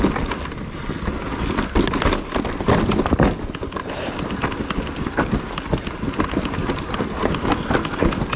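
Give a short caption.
Mountain bike riding over a rough trail: tyres rolling on dirt and stones, with a constant clatter of knocks and rattles from the bike.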